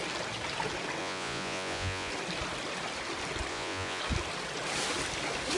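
Small mountain stream trickling and running over rocks, a steady rush of water, with a brief louder hiss about four and a half seconds in.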